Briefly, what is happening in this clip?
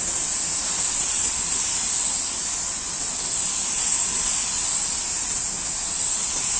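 Gravity-feed compressed-air spray gun hissing steadily as it sprays paint onto a car body panel.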